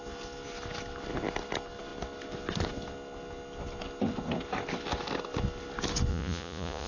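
Irregular knocks, clicks and rustles of equipment being handled close to the microphone in the gyrocopter cockpit, more frequent in the second half, over a steady electrical hum.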